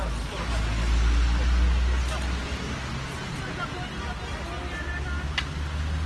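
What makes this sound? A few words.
traffic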